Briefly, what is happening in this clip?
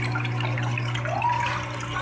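Aquarium filter running: a steady low hum with water trickling and dripping into the tank.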